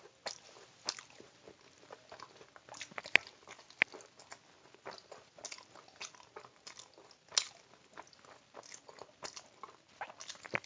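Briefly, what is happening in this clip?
Close-up eating sounds: a person biting and chewing puri dipped in chana aloo curry.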